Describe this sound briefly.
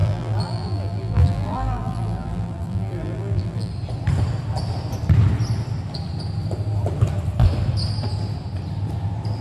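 Futsal ball being kicked and bouncing on the court.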